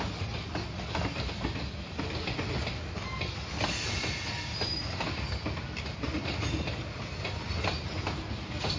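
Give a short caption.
Freight train of covered hopper cars rolling past: a steady rumble and clatter of steel wheels on rail.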